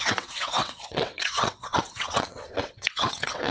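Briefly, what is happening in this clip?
Ice being bitten and chewed.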